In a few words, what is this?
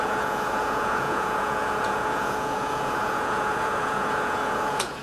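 heat gun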